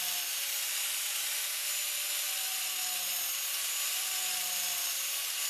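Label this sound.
angle grinder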